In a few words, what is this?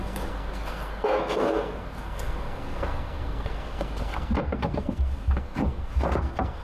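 hand tools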